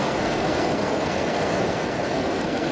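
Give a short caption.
Freight train of ore hopper cars rolling past, the steel wheels rattling steadily on the rails.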